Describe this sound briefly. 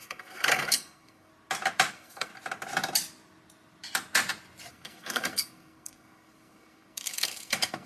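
Irregular light clicks, taps and rattles of hands handling cables and small parts against the sheet-metal chassis of an opened all-in-one PC, over a faint steady hum.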